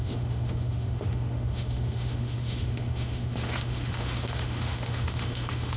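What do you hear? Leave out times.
Reformed gym chalk blocks crushed by hand: crisp snapping and crunching as blocks break.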